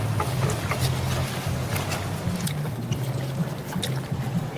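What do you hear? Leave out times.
Eating sounds: scattered sharp clicks and wet smacks as chopsticks pick through a clay pot of leafy duck salad and mouths chew.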